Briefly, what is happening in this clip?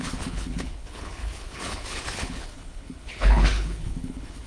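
Small parts of a bearing carriage being handled on a workbench: scattered light clicks and knocks.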